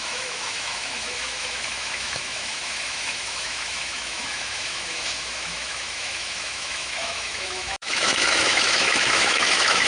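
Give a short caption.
Steady rain falling on a leafy shrub.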